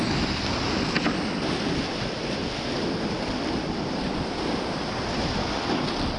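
Whitewater rapids rushing loudly and steadily around a kayak as it runs through churning waves, heard close up from the boat.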